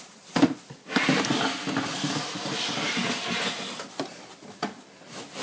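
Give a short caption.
Plastic storage tub scraping as it is slid in a plastic snake rack, with a few light knocks.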